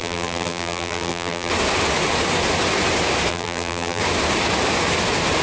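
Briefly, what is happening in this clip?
Steady, loud rushing noise spread evenly across high and low pitches, unchanging throughout, with no voice audible through it.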